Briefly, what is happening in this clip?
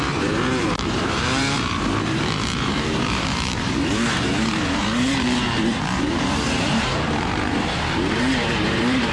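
KTM dirt bike engine at race pace, its pitch rising and falling again and again as the rider revs up and shifts, with other dirt bikes running close ahead.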